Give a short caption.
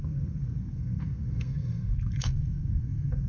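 Steady low rumble of wind and water around a small boat, with a few light clicks and knocks scattered through it.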